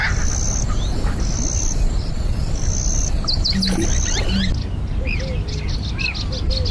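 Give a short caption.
Looped nature ambience.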